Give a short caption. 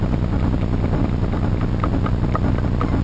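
Muffled underwater ambience recorded through a camera's waterproof housing: a steady low rumble with many faint, scattered clicks.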